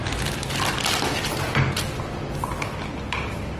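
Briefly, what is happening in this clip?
Scattered light taps and clicks with some plastic crinkling from handling small Christmas ornament balls and their plastic packaging.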